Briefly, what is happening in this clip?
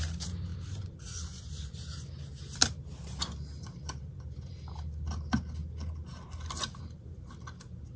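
Masking tape being handled and pressed down onto a paper sheet: scattered small clicks, crinkles and scratches.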